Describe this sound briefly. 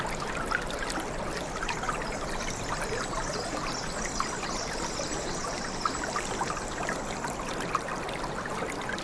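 Steady running water from a trickling stream, an even, unbroken rush.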